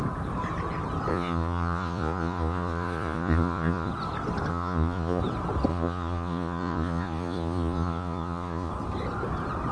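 A large flock of white chickens calling together: a steady, dense chorus of overlapping clucks and murmurs, with a few sharper single calls and clicks standing out here and there.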